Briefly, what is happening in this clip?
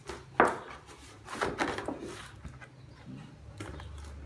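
A thin black plastic nursery pot being handled, its packing-tape-wrapped rim crackling and the plastic clicking and tapping irregularly.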